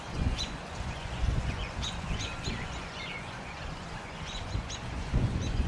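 A flock of American robins calling from a tree: many short, high chirps overlapping, over a low rumble.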